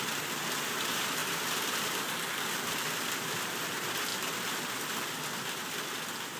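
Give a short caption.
Heavy rain pouring steadily onto waterlogged ground and pavement.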